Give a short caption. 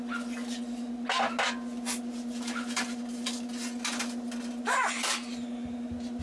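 Sheet-metal clanks and knocks, about eight of them scattered at irregular intervals, as a furnace heat exchanger is handled and its outer panel taken off, over a steady low hum.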